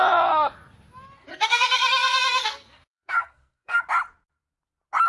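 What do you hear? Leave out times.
Goat bleating.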